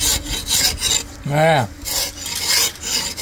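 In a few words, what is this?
wood rasping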